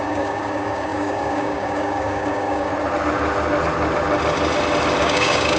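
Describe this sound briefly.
Scheppach DP18 Vario benchtop drill press motor switching on and running with a steady hum.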